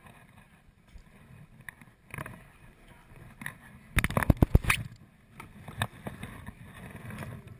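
Kayak being moved and handled on the water: low sloshing and shifting, with scattered hard knocks. About four seconds in comes a quick run of loud knocks and rattles against the hull.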